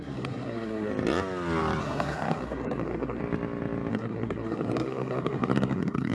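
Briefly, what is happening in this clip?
Yamaha Blaster quad's two-stroke engine revving hard, its pitch sweeping up and down again and again, over the lower steady drone of a Ford 7.3 IDI diesel pickup.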